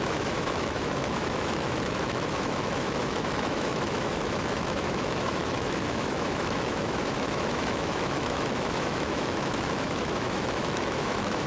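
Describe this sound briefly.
Cessna 152's four-cylinder Lycoming engine and propeller running steadily in cruise flight, mixed with rushing wind, heard from a camera mounted outside on the fuselage.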